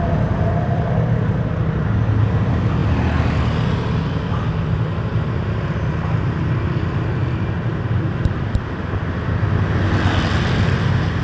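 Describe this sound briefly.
Road traffic: a steady low engine rumble.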